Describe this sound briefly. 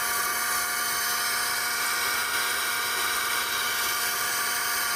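Air-powered (pneumatic) pilot-ladder winch motor running steadily as it lowers the combination ladder down the ship's side: a continuous high whine over a hiss of air.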